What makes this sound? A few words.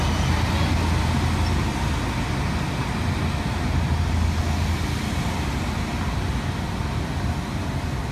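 streetcar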